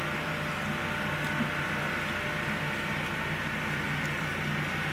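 A steady, low machine hum like an engine running, even in level throughout, with no distinct tool sounds standing out.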